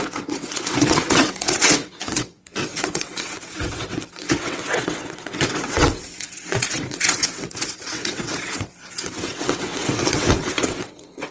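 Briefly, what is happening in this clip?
Cardboard box being opened by hand.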